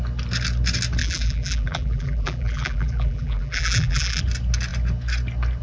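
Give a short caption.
A cat eating dry kibble: crisp crunching in runs of quick chews, with short pauses between mouthfuls. A steady low hum sits underneath.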